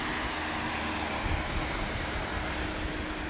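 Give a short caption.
Boeing 737-800's CFM56-7B jet engines running at low power as the airliner touches down: a steady jet rush that slowly fades.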